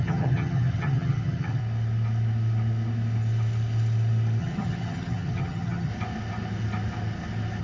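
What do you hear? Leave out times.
Tow truck's engine running with a steady drone.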